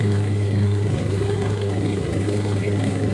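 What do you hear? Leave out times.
A motorized outrigger boat's engine running steadily.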